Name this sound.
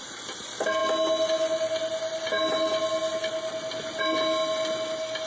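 wall clock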